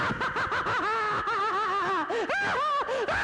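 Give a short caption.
Loud, high-pitched laughter in a put-on puppet voice: rapid giggles and squeals that rise and fall in pitch almost without a break, the laughter of someone being tickled.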